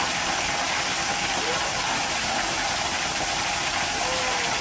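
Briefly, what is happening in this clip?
A small waterfall: a thin stream of water falling from a spout onto rocks, making a steady, unbroken rushing splash.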